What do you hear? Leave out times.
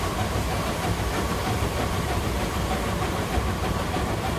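LSWR T9 4-4-0 steam locomotive No. 30120 running along the line, heard from on board: a loud, steady running noise.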